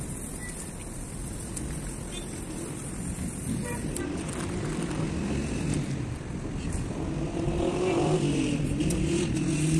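A motor vehicle engine running nearby, its low drone growing from about three and a half seconds in and rising and falling in pitch near the end. A single sharp knock comes right at the start.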